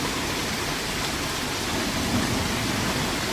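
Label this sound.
ocean waves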